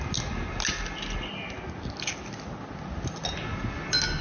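An egg cracked and tipped into a bowl of raw chicken pieces: a few faint clicks and soft wet squishing sounds.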